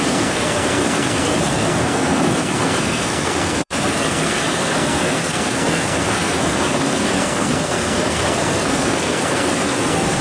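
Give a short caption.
Heavy rain pouring steadily, a dense even hiss with no thunder.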